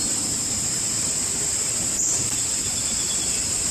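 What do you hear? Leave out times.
Knife blade cutting into a dead cicada's hard shell on a wooden board.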